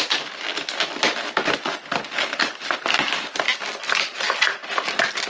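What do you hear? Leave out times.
Stiff plastic clamshell packaging being cut open with hand cutters: an irregular run of crackling, crinkling and sharp snaps of the plastic.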